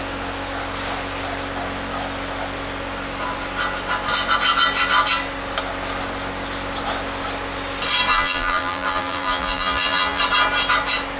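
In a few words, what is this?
hand rubbing metal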